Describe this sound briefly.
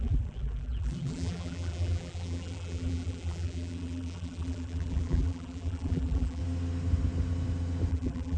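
Heavy diesel lorry engines running steadily as a low hum, their pitch stepping up and down several times as engine speed changes, with a few brief louder bursts of noise.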